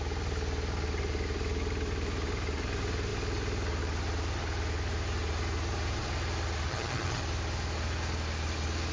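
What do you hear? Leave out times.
BMW R1200RT's boxer flat-twin engine idling steadily.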